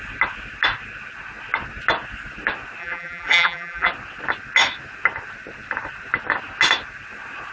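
Wooden spoon knocking and scraping against a china plate, pushing diced serrano ham off it into a pot of broad beans: a run of irregular sharp clicks, about two a second, a few much louder than the rest.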